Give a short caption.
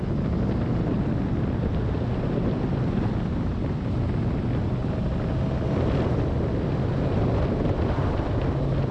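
Motor vehicle engine running under way.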